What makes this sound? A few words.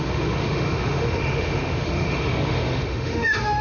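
kitten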